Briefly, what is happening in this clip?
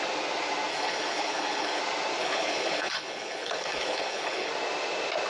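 Steady background hiss.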